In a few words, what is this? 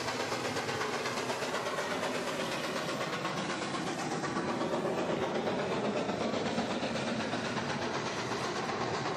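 steam locomotive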